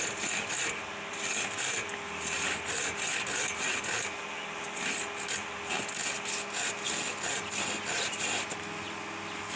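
Hand saw cutting across a wooden branch, in steady back-and-forth strokes about two to three a second.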